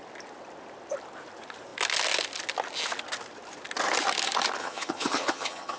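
Boots stepping on and breaking thin ice over a frozen creek: two bouts of crunching and cracking, the first about one and a half seconds in, the second a couple of seconds later.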